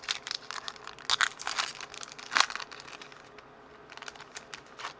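Foil wrapper of a baseball card pack crinkling and tearing as it is opened by hand, in a quick run of short crackles. It is loudest about one and a half seconds in and again around two and a half seconds, then goes fainter and sparser.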